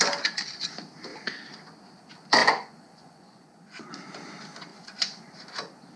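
Small clicks and scrapes of a screwdriver and loose parts being handled at a moped carburettor while the throttle cable is undone, with one louder clatter about two and a half seconds in.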